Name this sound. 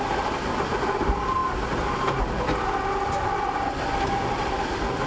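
tile press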